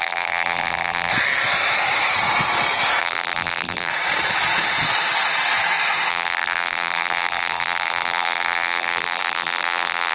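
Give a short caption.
Corded reciprocating saw running steadily, its blade scraping and chipping barnacle shells off a boat's sterndrive lower unit.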